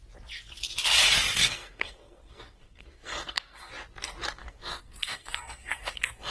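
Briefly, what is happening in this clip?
Close-miked biting, crunching and chewing of frosty ice cubes. There are dense irregular crunches throughout, with a few louder bites.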